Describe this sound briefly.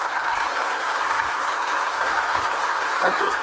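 A large audience applauding steadily.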